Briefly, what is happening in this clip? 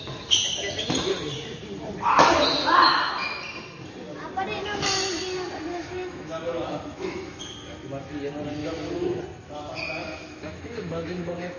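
Badminton doubles rally: sharp smacks of rackets hitting the shuttlecock and short squeaks of shoes on the court, with spectators' voices and shouts throughout.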